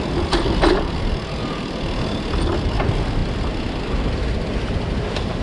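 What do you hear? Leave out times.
Wind rumbling over the microphone and tyre noise from a Bianchi road bike riding along a paved path.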